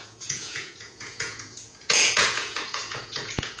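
Fork beating eggs and milk in a plastic bowl: quick repeated strokes, light at first and louder from about two seconds in.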